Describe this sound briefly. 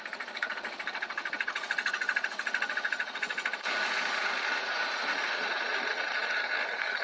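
Small engine of a powered monorail car running with a fast, even knocking beat as the car travels along the rail.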